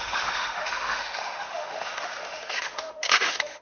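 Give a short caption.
Loud wind buffeting the microphone, with skis running in the groomed classic track, during a straight downhill run on cross-country skis.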